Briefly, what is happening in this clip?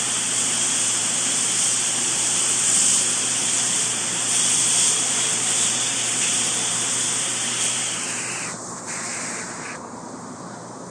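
Steady rushing air noise over a constant low mechanical hum, the sound of fans and air moving in a factory shed.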